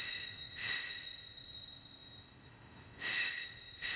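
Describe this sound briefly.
Altar bell rung at the elevation of the chalice during the consecration: three pairs of bright ringing strikes.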